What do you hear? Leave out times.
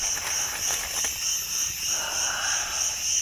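Insects calling in a steady, high-pitched pulsing drone.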